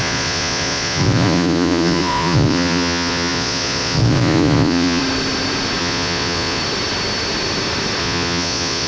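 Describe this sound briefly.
Infiniti G35's 3.5-litre V6 being revved during tuning.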